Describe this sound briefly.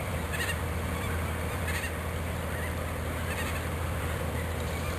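Waterfowl calling with short honking calls, again and again, mostly in the first two-thirds, over a steady low drone.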